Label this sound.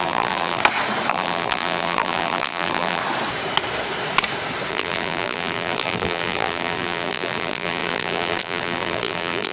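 wood chopping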